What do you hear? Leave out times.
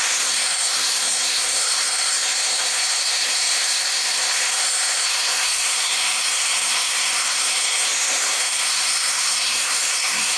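Electric angle grinder with an abrasive disc grinding rust off a steel knife blade.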